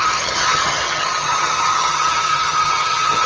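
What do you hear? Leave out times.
Hair dryer blowing steadily, with a thin high whine over the rush of air, drying a flood-soaked wallet.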